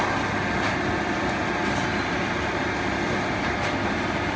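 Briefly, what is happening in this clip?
Steady fan noise of a commercial conveyor pizza oven and kitchen extraction.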